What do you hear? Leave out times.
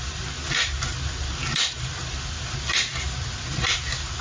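Chopped onions sizzling steadily in a frying pan, with a utensil tapping and knocking against the pan as they are stirred.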